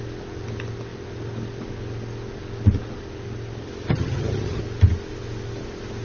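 A few light clicks about half a second in, then three separate keystrokes on a computer keyboard about a second apart, over a steady low hum.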